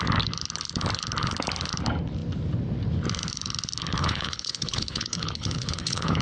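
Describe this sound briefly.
Catfishing reel's line clicker ticking rapidly and continuously while a fish is fought and reeled in; the clicker will not switch off.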